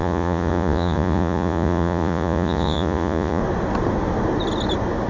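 Steady road and tyre noise heard inside a moving car, with a few faint, short high-pitched chirps or squeaks: one about a second in, one near the middle and a double one near the end.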